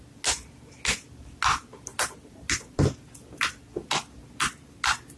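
Homemade clear slime made from peel-off face mask and Tide being pressed and poked with a fingertip, giving about ten sharp clicks at roughly two a second.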